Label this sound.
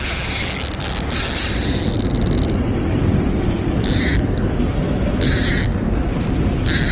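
fishing reel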